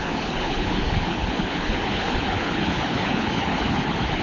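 Sea surf breaking and washing up the shore, a steady loud rush, with wind buffeting the microphone.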